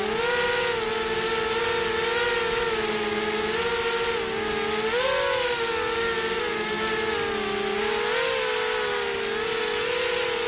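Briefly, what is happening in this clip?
FPV quadcopter's electric motors and propellers whining loudly as it flies, the pitch dipping and rising with the throttle.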